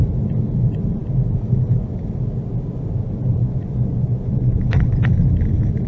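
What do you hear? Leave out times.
A car driving at low speed: a steady low rumble of engine and tyre noise.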